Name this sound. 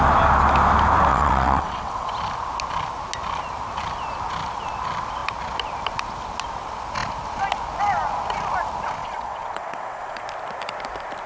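wind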